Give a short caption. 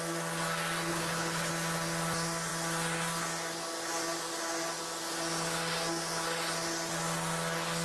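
Festool orbital sander running against the fiberglass edges of a bow limb.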